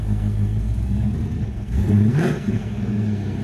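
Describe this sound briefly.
A 1960s Chevrolet Impala's engine idling, blipped a couple of times.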